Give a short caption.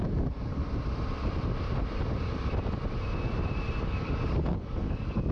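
Strong crosswind buffeting the helmet-mounted microphone of a rider on a Yamaha Tracer 700 motorcycle at highway speed. The bike's parallel-twin engine and road noise run steadily underneath.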